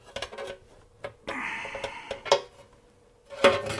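Small metallic clicks and taps of a 5/8 wrench against a nut and a thin sheet-metal case, a brief scrape about one and a half seconds in, then a louder clatter near the end as the case is picked up and turned.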